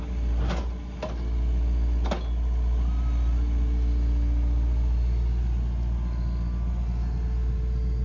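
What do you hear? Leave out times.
Yanmar mini excavator's diesel engine running steadily under load as its hydraulic arm works, with several sharp clanks and knocks from rocks striking the bucket and being set on the culvert pipe.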